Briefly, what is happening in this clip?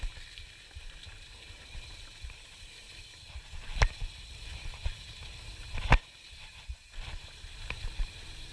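Mountain bike riding a rough dirt trail: a steady low rumble from wind and vibration on the camera, with frequent sharp knocks and rattles as the bike bounces over bumps and roots.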